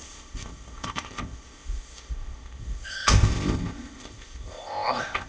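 The steel cab door of a John Deere 690C excavator is opened, with a loud metal clunk about three seconds in, followed by a short creak near the end.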